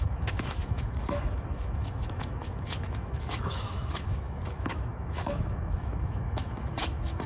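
Tennis racket hitting balls fed by a ball machine: two sharp hits about four seconds apart, with fainter ticks and scuffs of feet and balls on the hard court in between.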